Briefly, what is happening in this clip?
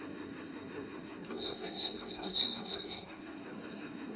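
Caged white-eye (pleci) singing.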